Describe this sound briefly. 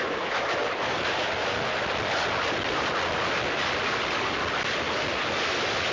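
Old black-and-white film soundtrack of a steam train running and a train being derailed: a loud, dense, unbroken rush of noise.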